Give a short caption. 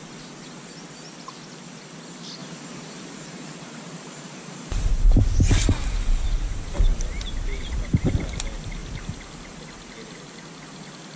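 Mostly quiet outdoors at a pond.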